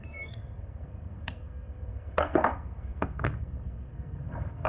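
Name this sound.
plastic case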